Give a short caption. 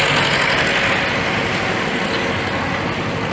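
Road traffic with heavy vehicle engines running steadily.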